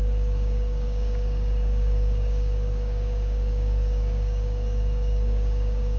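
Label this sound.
electrical hum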